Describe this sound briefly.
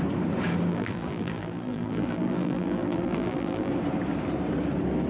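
Engine and road noise heard from inside a moving vehicle, a steady rumble with small rattles and clicks throughout.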